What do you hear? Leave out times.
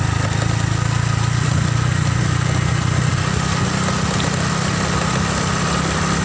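Motorcycle engine running steadily at low road speed, its pitch shifting slightly up and down.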